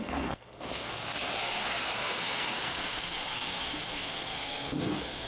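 Milk poured into a hot margarine-and-flour roux in a saucepan, the roux sizzling with a steady hiss. The hiss starts about half a second in.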